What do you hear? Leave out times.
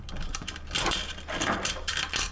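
Hands working an indicator and its wiring free of a motorcycle's plastic rear fender.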